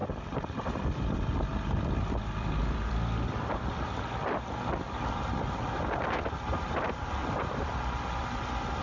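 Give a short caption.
Wind buffeting the microphone over a motorboat engine running at a steady pace.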